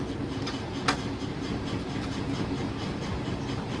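Small screwdriver working a screw out of a plastic wall-clock case, with one sharp click about a second in and a few faint clicks, over a steady low hum.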